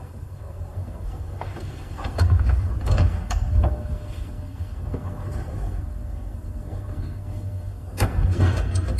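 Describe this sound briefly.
Vintage traction elevator car travelling in its shaft.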